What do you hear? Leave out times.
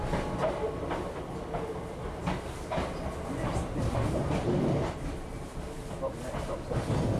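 Running rumble of a passenger train heard from inside the carriage, with irregular sharp clicks as the wheels pass over the track.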